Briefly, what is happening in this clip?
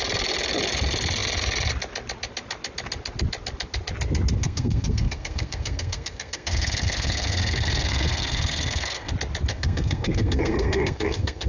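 Lawn sprinkler running.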